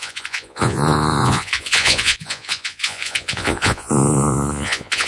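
Small curly-coated dog play-growling twice, each growl about a second long, while it plays with a toy ball; short clicks in between.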